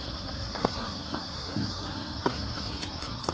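Steady high-pitched chorus of insects, with a few sharp knocks of a tennis ball being struck by racquets and bouncing on a hard court. The loudest knock comes about half a second in.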